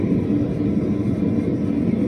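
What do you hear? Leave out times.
Gas forge burner running with a steady roar while the metal heats.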